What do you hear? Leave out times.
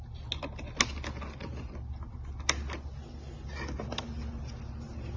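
Scattered small plastic clicks and taps of wire connectors being pushed into a treadmill's circuit board and the wiring being handled.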